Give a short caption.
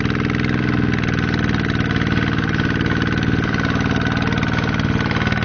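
Single-cylinder Kubota diesel engine of a two-wheel walking tractor running steadily while it hauls a trailer loaded with rice sacks through a muddy field.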